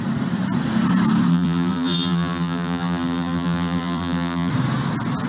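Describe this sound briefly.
A helicopter's engine and rotor running steadily overhead.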